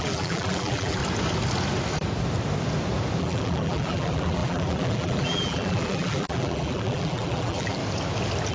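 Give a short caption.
Water poured through grated coconut in a plastic strainer, coconut milk running and trickling into a large metal pot in a steady stream.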